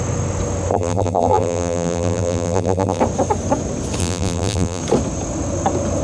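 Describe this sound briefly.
Chickens clucking in short, scattered calls.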